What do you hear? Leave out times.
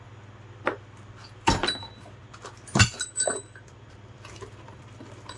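Metal clinking and tapping as engine valves and small steel valve parts are handled and set down while being removed from a Ford 400 cylinder head. Scattered sharp clinks, a few ringing briefly.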